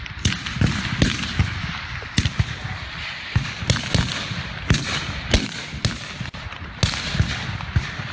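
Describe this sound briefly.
Fullbore 7.62 mm target rifles firing single shots along a firing line.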